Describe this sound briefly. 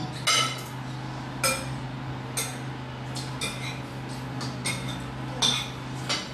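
Spoons clinking and scraping against plates and bowls as people eat.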